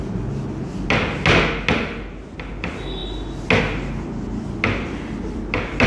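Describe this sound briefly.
Handheld whiteboard duster wiped across a whiteboard in short, hard strokes, each a sudden scrubbing swipe that fades quickly, about eight in all at uneven intervals.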